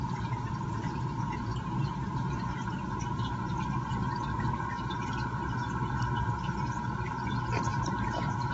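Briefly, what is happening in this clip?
Aquarium filter running: water trickling and dripping back into the tank over a steady pump hum with a faint high whine.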